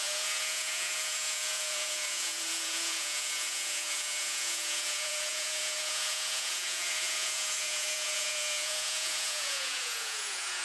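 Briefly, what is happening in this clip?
Handheld power tool cutting off excess material, running with a steady high whine and hiss.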